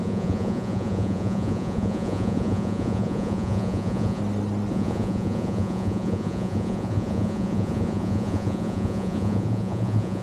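Boat engine running steadily with a constant hum; its pitch steps up slightly about nine seconds in.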